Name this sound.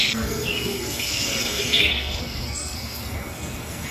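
birdsong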